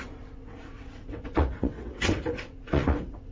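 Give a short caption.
Plastic body panels of a 1/5-scale RC truck being handled and fitted onto its roll cage: irregular clicks, knocks and rubbing of plastic against plastic.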